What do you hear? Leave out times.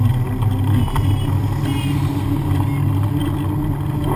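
Knobby mountain-bike tyre rolling on a wet road, a steady hum that slowly rises in pitch over a low rumble.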